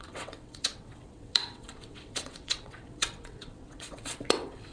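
Snow crab leg shells cracking and clicking as they are broken open and picked at while eating: about seven sharp, irregular snaps.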